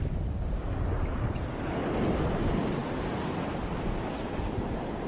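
Surf washing over a shoreline rock shelf, the foaming water rushing close by. A wave surges in about two seconds in. Wind buffets the microphone, mostly in the first seconds.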